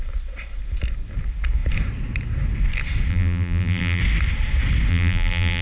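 Wind buffeting the microphone while a snowkiter rides across snow, with the hiss of sliding over the snow growing louder about four seconds in and a few light clicks early on.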